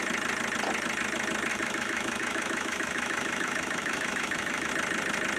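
Land Rover Defender 90's 2.5-litre naturally aspirated four-cylinder diesel engine idling steadily, heard close up from under the bonnet.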